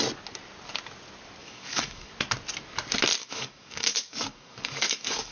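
Thick, air-inflated slime being squeezed, stretched and pressed by hand, giving off irregular clusters of sharp crackles and pops as its trapped air squishes out.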